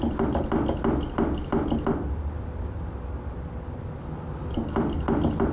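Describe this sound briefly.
Rapid metallic tapping or clicking at the front brake caliper while it is bled.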